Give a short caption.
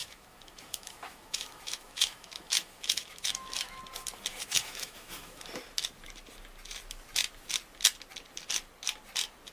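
A 4x4 Rubik's cube being turned by hand, its plastic layers clicking and clacking in quick, irregular runs of turns.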